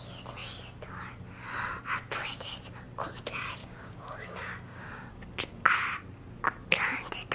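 A young girl whispering into her mother's ear, close to the microphone: breathy phrases with a few sharp clicks.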